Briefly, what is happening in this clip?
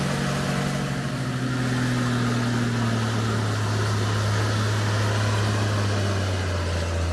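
Zil-164 truck's six-cylinder petrol engine running.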